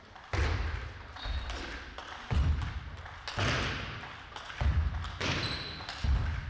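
Table tennis rally: the ball is struck back and forth in a string of about seven sharp knocks roughly a second apart, with heavy thuds from the players' footwork on the wooden sports floor, each echoing in the large hall. Two brief high squeaks come in between.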